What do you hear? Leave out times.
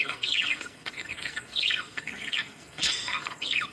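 Budgerigar chirping.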